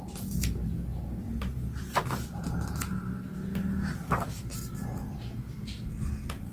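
Pages of a large art book being turned by hand: quiet paper rustling, with a handful of sharp, brief paper snaps as pages flip over and are let go.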